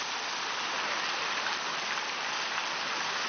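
The Tyler Davidson Fountain's water jets splashing steadily into its stone basin, an even, unbroken splashing of falling water.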